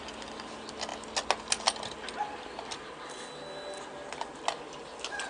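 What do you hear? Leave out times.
Light, irregular clicks and taps of a Hot Wheels die-cast truck and trailer being handled and hitched together.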